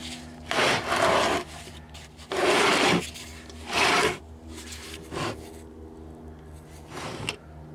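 Several short bursts of rubbing and scraping as the painted wooden cabinet of an old tube radio is handled, over a steady low hum.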